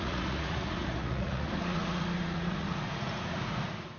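An engine running steadily with a loud, even hiss over it.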